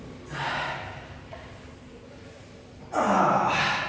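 A weightlifter's hard breaths during barbell back squat reps: a short breath about half a second in, then a louder, longer exhale about three seconds in.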